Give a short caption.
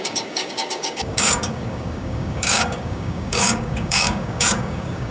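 Bolts being tightened through the steel floor of a Mail Boss 7526 locking mailbox with a ratchet socket wrench.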